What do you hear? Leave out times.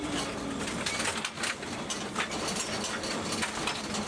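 Inside a Lisbon Remodelado tramcar on the move: the old body rattles and creaks, and the wheels click and grind over the street rails, over a steady low hum.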